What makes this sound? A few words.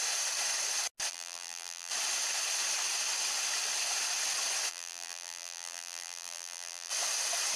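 waterfall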